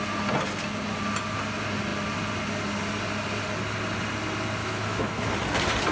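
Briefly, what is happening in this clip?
Kobelco hydraulic excavator's diesel engine running steadily while its bucket tears into a building, with loud crunching and crashing of breaking debris several times.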